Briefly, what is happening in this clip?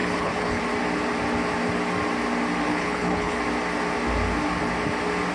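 Steady electrical hum and hiss of room noise, with several low tones held throughout.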